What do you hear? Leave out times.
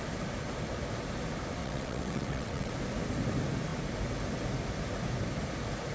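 Floodwater rushing across a flooded street, a steady noise with gentle swells, with vehicles driving through the water and splashing it up.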